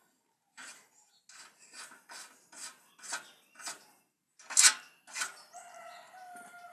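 Steel bracket scraping against the square-tube frame as it is shifted back and forth by hand, in short strokes about two a second. Near the end a rooster crows once.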